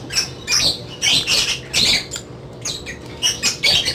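Birds calling nearby in short, high chirps in quick, irregular succession.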